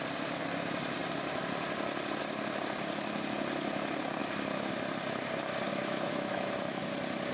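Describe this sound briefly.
Vought F4U Corsair's Pratt & Whitney R-2800 radial engine running steadily at low power, propeller turning, as the warbird taxis on the ramp.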